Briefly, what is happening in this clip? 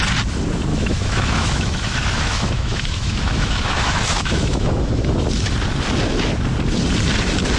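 Wind buffeting the microphone of a camera on a pole during a fast ski descent, a steady low rumble. Over it, the scraping hiss of edges carving packed snow swells and fades with each turn.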